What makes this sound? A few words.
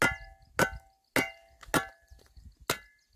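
wood striking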